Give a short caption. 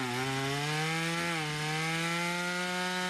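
Two-stroke ECHO brush cutter engine running at full throttle on a test start. The throttle is eased off and opened again a few times, so the pitch drops briefly and climbs back.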